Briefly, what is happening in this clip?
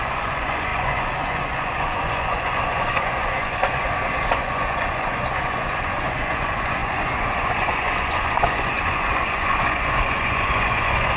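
Battery-powered TrackMaster toy train engines running on plastic track: a steady motor whir and wheel rattle, with occasional sharp clicks.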